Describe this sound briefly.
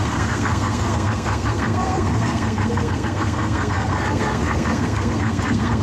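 Motorboat engine running steadily under way, with water splashing and slapping against the hull in choppy water.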